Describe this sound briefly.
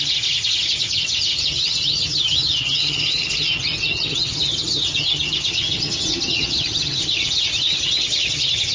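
Many domestic canaries singing at once: a dense, unbroken chorus of fast trills and chirps.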